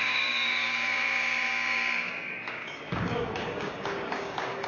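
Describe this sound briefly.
Basketball bouncing on a hardwood gym court amid sneakers and voices calling out during play.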